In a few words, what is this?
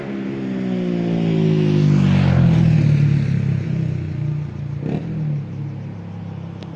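car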